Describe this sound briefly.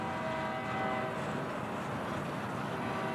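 Double-stack intermodal freight train rolling past with steady wheel clatter on the rail joints.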